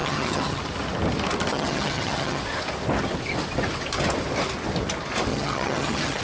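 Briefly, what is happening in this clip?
Wind buffeting the microphone aboard a boat on the water.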